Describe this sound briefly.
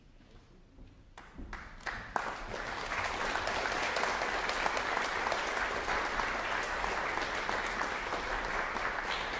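Audience applauding to welcome the singers onto the stage.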